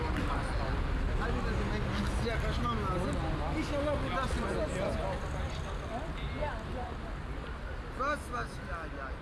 cologne, ebertplatz, afternoon conversations
soundmap nrw: social ambiences/ listen to the people - in & outdoor nearfield recordings